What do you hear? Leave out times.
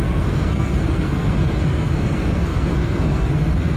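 Steady low cabin noise inside a Boeing 747-400 on final approach, from its four Rolls-Royce RB211 engines and the airflow over the wing with the flaps fully extended.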